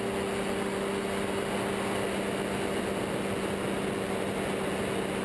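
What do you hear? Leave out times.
Ultralight trike's pusher engine throttling up for takeoff.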